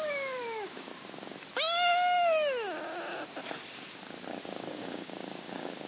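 A lilac British Shorthair kitten meowing twice, a short call that falls in pitch and then a louder, longer one that rises and falls, over soft purring. The meows are the kitten demanding to be petted.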